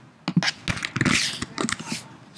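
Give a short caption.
Typing on a computer keyboard close to the microphone.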